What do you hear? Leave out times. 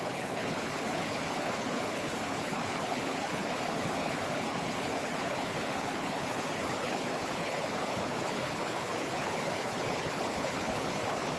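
Shallow, fast river running over a cobble bed: a steady, unbroken rush of water.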